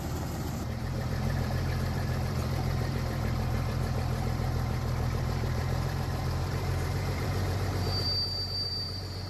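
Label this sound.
vehicle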